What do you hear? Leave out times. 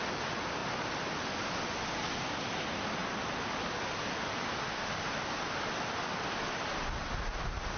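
Plaza fountain with a tall jet and water spilling over a long ledge into a pool: a steady, loud rush of falling and splashing water.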